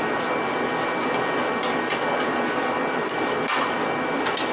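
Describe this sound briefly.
Plastic Duplo bricks clacking and clicking as they are handled and pressed onto a tall brick tower, in scattered single knocks.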